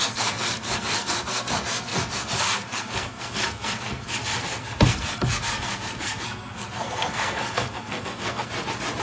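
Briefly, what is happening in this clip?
Car body panel being block-sanded by hand.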